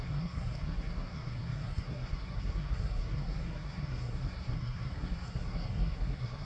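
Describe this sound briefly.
Home-built 3D printer running a print: a steady hum from the part-cooling blower fan and motors, with a thin stepper-motor whine that cuts in and out.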